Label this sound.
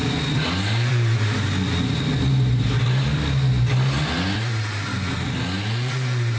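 car engine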